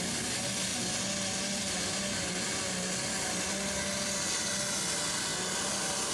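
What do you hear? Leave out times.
A diesel pulling tractor running at full throttle, hauling a weight-transfer sled down the track, its engine note holding steady under load.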